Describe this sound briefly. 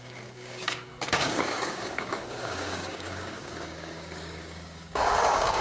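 Skateboard wheels rolling over rough pavement, a steady gritty noise that cuts off and starts again several times.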